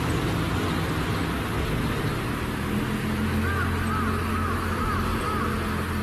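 Low steady engine hum from a distant diesel railcar approaching along the track. About three and a half seconds in, a bird calls over it with a quick run of five or six short up-and-down notes.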